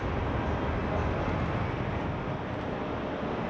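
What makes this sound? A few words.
jet aircraft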